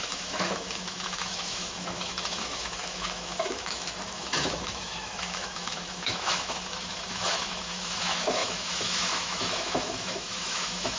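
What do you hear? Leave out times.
Rice vermicelli (bee hoon) sizzling as it is stir-fried in a non-stick wok, with a wooden spatula scraping and knocking against the pan.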